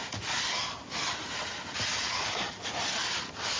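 Paper pages of a children's picture book being turned by hand: a series of faint, soft swishes and rubs.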